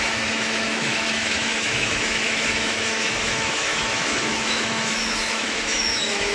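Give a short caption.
Steady whirring machinery noise from a running cardboard baling line, with a faint constant hum.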